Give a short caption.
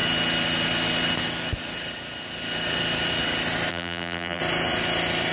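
Electric drill running steadily as it spins a small DC motor used as a generator on a test dyno.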